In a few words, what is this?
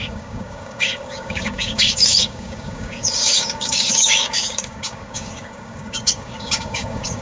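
starling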